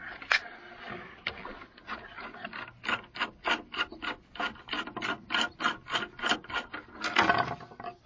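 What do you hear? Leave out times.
Tool and hardware clicks while the strengthener bracket is worked free of a BMW R 1200 GS Adventure's plastic windscreen.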